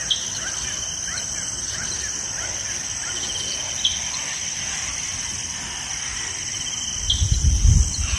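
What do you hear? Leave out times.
Evening riverbank ambience: a steady, high-pitched chorus of insects with regular faint ticking, and scattered bird chirps.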